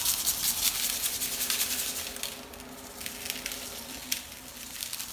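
Dry seasoning rub being shaken from a shaker onto a bacon-wrapped pork loin: a light pattering of granules with scattered small clicks, over a low steady hum.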